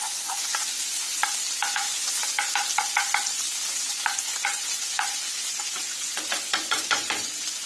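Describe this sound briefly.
Diced pork fat (salo) sizzling with a steady hiss as it renders into cracklings in a frying pan.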